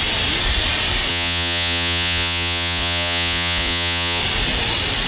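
Steam locomotive hissing steadily as it stands with steam up, with faint voices in the background.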